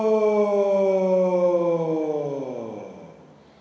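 A man's long, loud voiced sigh, an open "aaah" on the out-breath. It slides steadily down in pitch and fades out about three seconds in.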